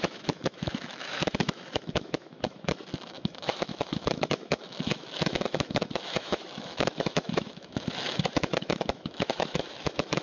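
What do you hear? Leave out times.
Aerial fireworks bursting overhead.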